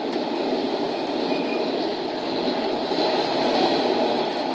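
Child's plastic push tricycle rolling over ceramic floor tiles: a steady rolling noise from its hard plastic wheels.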